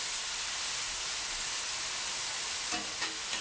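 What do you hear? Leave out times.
Marinated pork pieces sizzling steadily in a hot oiled cast iron skillet as they are laid in and moved with metal tongs, with a few short clinks of the tongs against the pan. The sear is the sign the pan is hot enough.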